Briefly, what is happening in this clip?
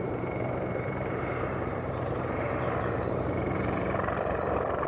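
Mil Mi-24P attack helicopter flying past, its rotor beating and engines running.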